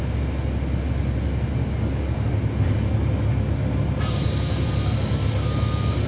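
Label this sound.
bus engine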